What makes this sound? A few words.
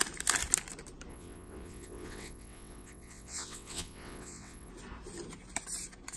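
card pack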